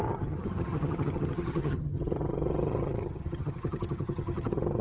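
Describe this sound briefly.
Suzuki Raider 150's single-cylinder four-stroke engine running on a 28 mm flat-slide carburettor while riding. It goes unevenly at low speed with short knocks.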